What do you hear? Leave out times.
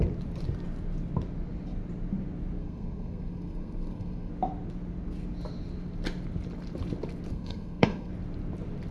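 Wet, sticky bread dough being stirred and beaten with a wooden spoon in a stainless steel bowl while warm milk is worked into it: squelching, with irregular knocks of the spoon against the bowl, over a steady low hum.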